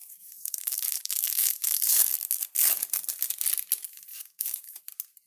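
A trading-card pack wrapper crinkling and tearing as it is handled: a dense run of crackles, loudest around one and a half to two and a half seconds in, that dies away near the end.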